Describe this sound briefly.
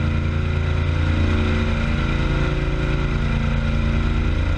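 Motorboat engine running steadily and smoothly under way, with water rushing in the churned wake.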